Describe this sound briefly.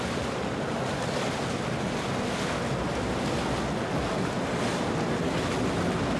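Steady rush of water and wind buffeting the microphone, with a boat's engines running low underneath as the cruiser moves slowly along the river.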